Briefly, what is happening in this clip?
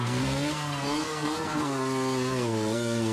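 Tuned Balkan 50 motorcycle's small two-stroke engine running hard under the rider. It repeatedly winds up in pitch and drops back sharply, several times over, as the rider shifts and closes the throttle for the bends.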